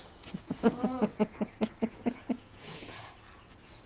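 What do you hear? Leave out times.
Dogs vocalizing in play.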